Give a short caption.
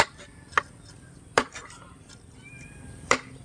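A large knife chopping a freshwater fish into pieces on a wooden chopping block: sharp, irregular blade strikes, several in quick runs.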